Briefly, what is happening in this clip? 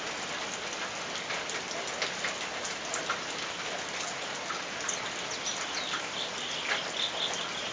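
Steady rain falling, with many individual drops ticking on surfaces close by.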